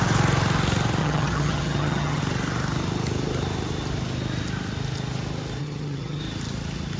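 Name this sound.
vehicle engine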